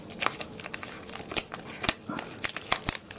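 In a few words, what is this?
plastic packaging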